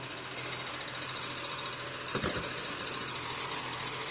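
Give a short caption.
Side-loading garbage truck running steadily while its lifting arm works the wheelie bins.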